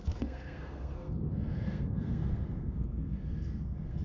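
A single knock just after the start, then a steady low rumble of outdoor noise, such as wind on the microphone.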